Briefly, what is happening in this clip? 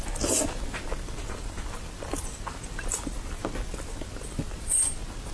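Close-miked eating sounds of a person chewing and biting into peeled boiled eggs in chili sauce, wet mouth noises with irregular sharp clicks.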